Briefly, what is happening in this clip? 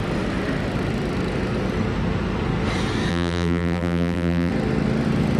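Several riding lawn mower and garden tractor engines running steadily as a line of them drives past close by.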